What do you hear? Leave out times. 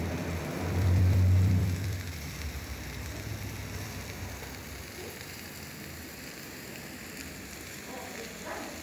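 Food sizzling as it fries, a steady hiss throughout.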